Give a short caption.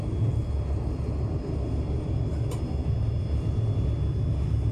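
Inside an LVT/S diesel railcar running at speed: a steady low rumble of the engine and wheels on the rails.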